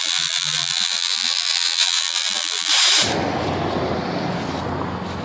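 Steam pressure being vented from the boiler of a homemade steam-locomotive barbecue smoker through its release valve: a loud, steady hiss that cuts off sharply about three seconds in.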